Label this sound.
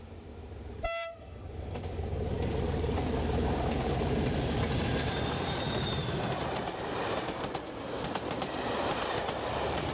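diesel locomotive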